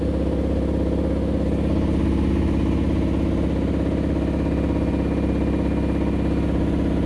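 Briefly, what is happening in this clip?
Maytag Bravos XL top-load washing machine in its high-speed spin.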